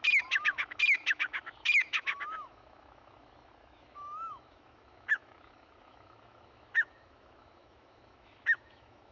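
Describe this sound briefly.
Grey francolin calling.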